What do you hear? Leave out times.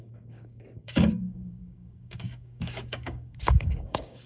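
Knocks, clicks and rustling of a phone camera being picked up and handled.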